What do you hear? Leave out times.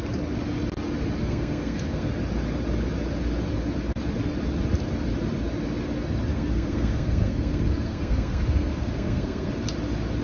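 Steady low rumble of rooftop air-conditioning machinery running, with a faint steady hum and a few light clicks.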